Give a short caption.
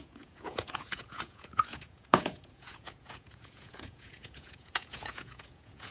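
Pink slime pulled from a plastic toy-shaped container and stretched by hand, with sticky crackling, snapping and popping.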